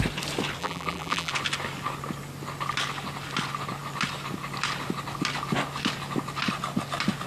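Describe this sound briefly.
Hoofbeats of a young horse running loose on grass.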